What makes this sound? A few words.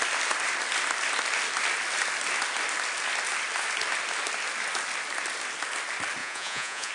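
audience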